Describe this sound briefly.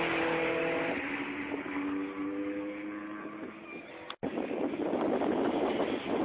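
Cars passing at speed on a race circuit during a track day, their engine notes rising and falling as each goes by.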